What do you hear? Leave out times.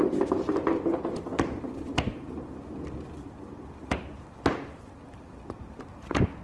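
A cat batting a hard ball toy around a woven mat and knocking into the camera.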